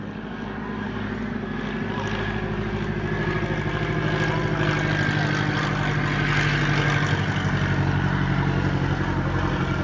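The engine and propeller of a Curtiss JN-4H Jenny biplane, its Hispano-Suiza V8, droning steadily as the plane passes overhead. The sound grows louder to a peak about six or six and a half seconds in, then eases off.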